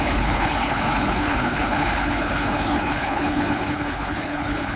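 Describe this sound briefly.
Indian Railways WAP-7 electric locomotive and its passenger train approaching and passing.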